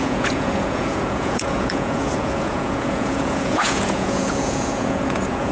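A few sharp clicks and taps from handling a small fish and unhooking a lure from its mouth, with one louder, brief scrape about three and a half seconds in, over a steady faint hum and hiss.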